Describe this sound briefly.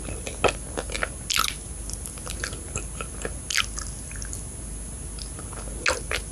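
Close-miked eating sounds of a thick brown paste mixed with ulo (calabash clay), eaten off the fingers.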